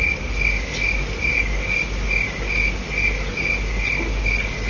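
Cricket chirping: a single high chirp repeated evenly a little more than twice a second, over a faint low hum.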